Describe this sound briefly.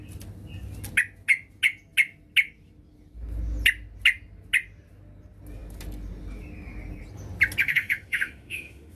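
Yellow-vented bulbul singing loudly and repeatedly.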